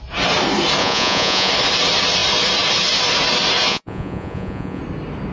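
Toy-stuffing machine blowing fibre filling through its nozzle into a plush horse. A low motor hum comes first; about half a second in, a loud steady rush of air starts and then cuts off suddenly about three seconds later. A quieter steady rushing noise follows.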